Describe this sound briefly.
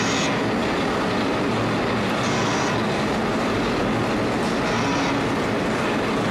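Metal-cutting machine tools running in a machine shop: a loud, steady mechanical din.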